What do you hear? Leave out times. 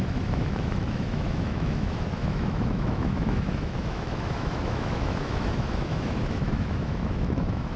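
Wind rushing and buffeting over the camera microphone of a motorcycle riding at road speed, with road and engine noise underneath.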